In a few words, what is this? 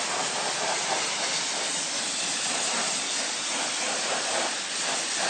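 pressure washer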